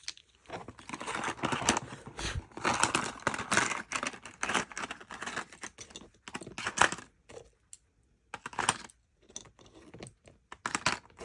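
A bundle of wooden pencils clicking and clattering together as they are handled and packed into a plastic pencil box, with rustling of items being moved about. A dense run of quick clicks and rattles, thinning to scattered clicks after the middle.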